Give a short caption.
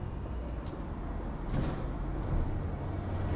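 City street traffic ambience.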